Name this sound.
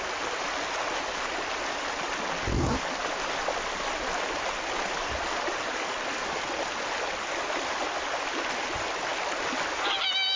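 swan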